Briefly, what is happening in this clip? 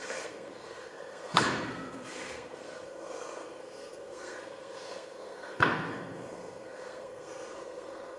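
A lifter's hard, rhythmic breathing through the nose while curling dumbbells.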